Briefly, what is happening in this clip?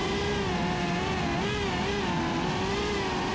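Cinelog35 FPV cinewhoop drone's brushless motors and ducted propellers whining.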